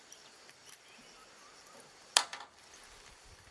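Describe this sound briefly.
Knocks from work on a corrugated roof.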